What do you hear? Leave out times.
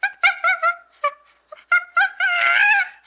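Waterfowl honking.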